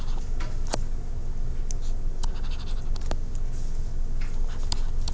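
Stylus tapping and scratching on a tablet screen during handwriting: a scatter of faint clicks and short scrapes over a steady low hum.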